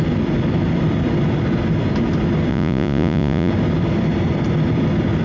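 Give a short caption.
Steady cabin drone inside a Boeing 737-800 on approach: the hum of its CFM56-7B turbofan engines mixed with rushing airflow, heard from a window seat just ahead of the wing.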